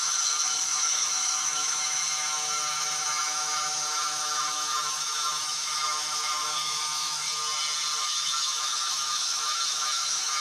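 Mini CNC router's spindle running at high speed while its small end mill cuts into a wooden board, giving a steady high-pitched whine with a constant mechanical hum under it.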